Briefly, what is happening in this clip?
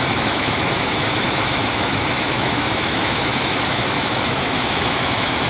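Rushing water of a mountain spring, a steady even rush.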